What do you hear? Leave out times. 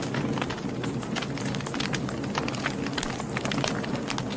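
Wood fire in a fireplace crackling, with frequent irregular pops and snaps over a soft steady rush of flame.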